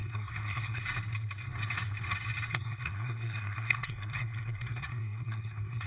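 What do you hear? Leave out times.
A rally car's engine heard from inside the stripped cabin, running hard with small rises and dips in pitch, over a steady rumble of tyres on gravel.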